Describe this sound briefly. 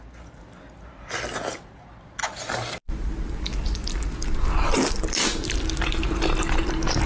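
Close-miked eating sounds.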